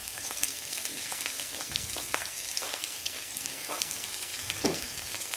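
Hot fat sizzling in a frying pan around a turbot fillet and sage leaves, crackling as peeled langoustine tails are laid into it one by one. A louder pop comes about four and a half seconds in.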